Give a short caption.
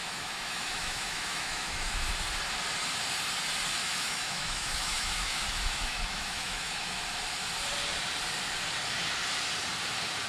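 Two-cylinder GWR Manor class 4-6-0 steam locomotive 7822 'Foxcote Manor' getting under way with its cylinder drain cocks open.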